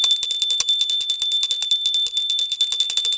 Sound effects > Objects / House appliances
BELLHand-Blue Snowball Microphone, CU Small, Metal, Ringing Nicholas Judy TDC
A small metal handbell ringing.
metal, hand, ring, bell, small, Blue-brand, handbell, Blue-Snowball